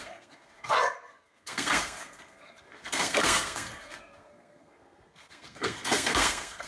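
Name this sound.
dog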